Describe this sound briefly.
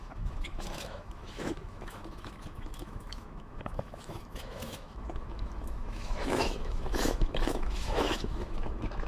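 Close-miked biting and chewing of braised pig skin in chili sauce.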